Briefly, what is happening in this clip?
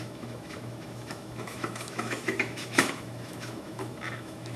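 Scattered clicks and light knocks from hands handling hardware and tools around an open computer case, a few in quick clusters, over a faint steady low hum.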